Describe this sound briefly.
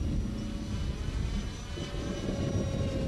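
Electric motor and propeller of an E-Flite 1.2 m P-47 Thunderbolt RC model flying on a 3-cell battery.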